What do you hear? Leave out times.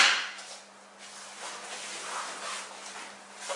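Wooden slat table-top panels being set into a metal-railed camping table frame.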